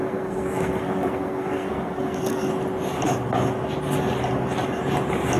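Hands kneading soft wheat-flour dough in a stainless steel bowl: faint rubbing and squishing, with two light knocks against the bowl a little over two and a half seconds in.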